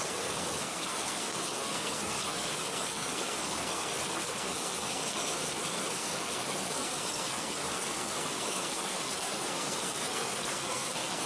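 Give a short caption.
A steady, even rushing hiss that holds the same level throughout, with no tones or rhythm.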